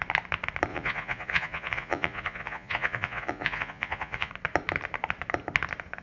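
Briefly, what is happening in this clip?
Continuous fast typing on an EVO80 custom mechanical keyboard fitted with Keygeek Oat switches on a polypropylene (PP) plate. It makes a dense, even patter of keystrokes, which the Oat switches give a softer, lower sound.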